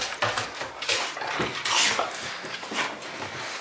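Footsteps and a dog's paws climbing carpeted stairs and moving along a hallway: an irregular run of soft knocks and rustles, one sharper one about two seconds in.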